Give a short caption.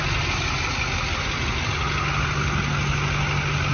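Chevrolet Silverado pickup race truck's engine idling steadily, close by.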